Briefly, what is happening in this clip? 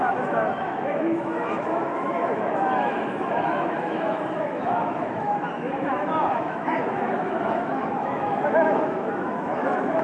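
Chatter of many overlapping voices from spectators and coaches around a wrestling mat, with no single voice standing out.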